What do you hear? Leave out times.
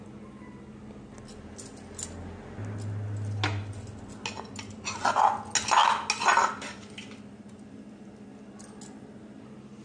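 Steel spoon scraping and knocking against a stone mortar while scooping out crushed garlic.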